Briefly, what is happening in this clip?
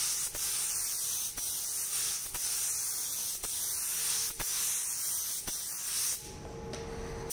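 Compressed-air paint spray gun hissing steadily as it sprays a wet-on-wet primer coat.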